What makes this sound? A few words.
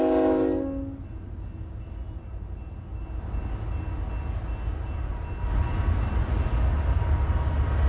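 train horn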